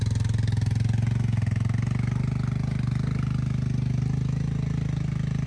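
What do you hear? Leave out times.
A Honda Foreman ATV's single-cylinder four-stroke engine and a dirt bike's engine run at low speed as the machines crawl along a rough trail.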